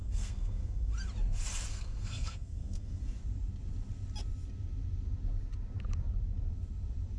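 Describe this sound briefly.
Passenger train coach running along the track, heard from inside the carriage: a steady low rumble of wheels on rails.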